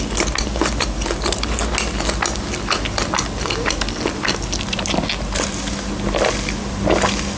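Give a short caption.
Close-miked chewing of fresh parsley and lahmacun: many short crisp crunches and wet mouth clicks.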